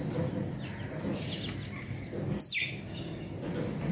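A bird's single short, high chirp that falls sharply in pitch, about two-thirds of the way through, with fainter chirps a second before it.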